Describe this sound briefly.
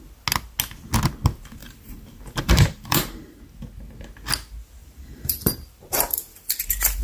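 Small metallic clicks and scrapes of a disc-detainer pick working the rotating discs of an Abloy Classic cutaway lock, coming at irregular intervals.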